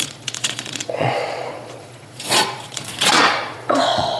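A hand saw rasping through a solid rubber lacrosse ball in short, uneven strokes. The two loudest strokes come a little past the middle.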